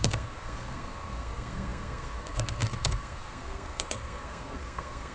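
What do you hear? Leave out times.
Typing on a computer keyboard: quick runs of key clicks in two bursts.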